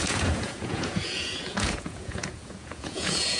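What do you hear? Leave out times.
Close rustling and crinkling with irregular light knocks, the sound of things being handled right by the microphone.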